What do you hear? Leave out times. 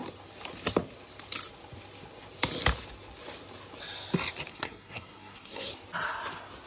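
Cardboard carton being cut open and unpacked by hand: scattered sharp clicks and knocks on the box as the tape is cut and the carton handled.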